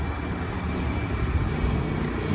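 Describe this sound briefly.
Twin jet engines of a Boeing 737 in US Air Force executive livery (a C-40) at takeoff power as it lifts off and climbs out.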